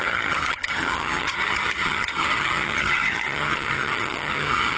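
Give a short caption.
Honda TRX300EX quad's single-cylinder four-stroke engine revving hard from the starting gate and racing, its pitch repeatedly rising and falling with throttle and gear changes.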